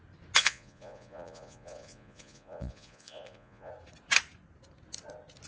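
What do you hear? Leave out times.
Irregular sharp metallic clicks and taps as small steel planetary gears are worked out of a cordless drill's greasy gearbox housing with metal tweezers, the metal parts knocking against the housing and the steel tray.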